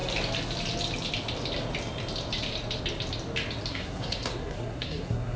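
Hot oil in a wok crackling faintly as deep-fried chicken pieces are ladled out, with scattered small pops and clicks over a steady low hum that grows a little louder near the end.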